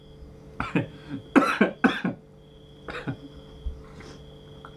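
A man coughing four times in the first three seconds or so, sharp separate coughs from a mouthful of chicken catching in his throat.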